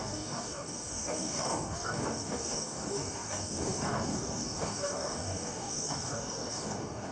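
Puffing Billy narrow-gauge steam train pulling slowly out, its wooden carriages rolling past with wheels clacking and squealing, over a steady high hiss.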